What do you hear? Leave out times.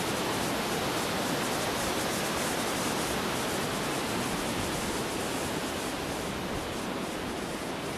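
River water rushing over shallow rapids and stones.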